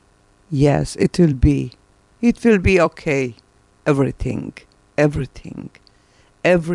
Sound effects > Human sounds and actions
Everything will be okay
for free use.
vocal, english, speak, okay, voice, text, talk, woman, everything, female, girl